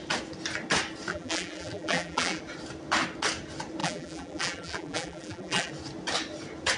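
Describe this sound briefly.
A deck of tarot cards being shuffled by hand.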